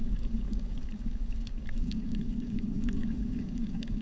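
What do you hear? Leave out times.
Water sloshing and gurgling around a GoPro as it goes under.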